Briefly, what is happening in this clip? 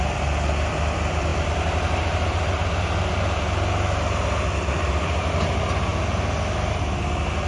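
Several farm tractors' diesel engines running hard under heavy load, straining to pull a stuck, sugarcane-laden trolley free.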